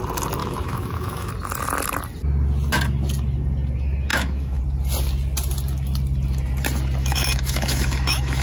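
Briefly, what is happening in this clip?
Coffee being stirred with a spoon in a tin-can mug, with a few sharp clinks of the spoon against the metal over an outdoor background.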